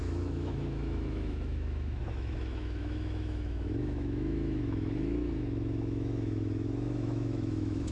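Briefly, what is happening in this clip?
Off-road motorcycle engine running steadily as it climbs a loose, rocky track, its pitch rising and falling with the throttle, with tyres crunching over loose stone.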